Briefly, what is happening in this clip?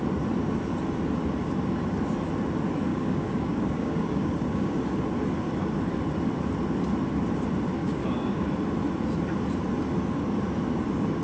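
Boeing 737-800 engine (CFM56-7B) at ground idle, heard inside the cabin next to the engine: a steady, loud rumble with a faint steady whine over it.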